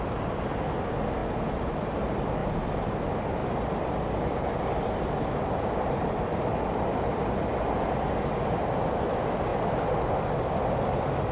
Ōsaki, Shinagawa-ku, Tōkyō-to, Japonia - Roadworks
Roadworks near the Oosaki station.
Tōkyō-to, Japan, February 2015